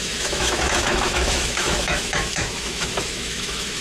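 Chicken frying in melted butter in a pan, sizzling steadily, with a utensil clicking and scraping against the pan several times from about a second in until about three seconds in.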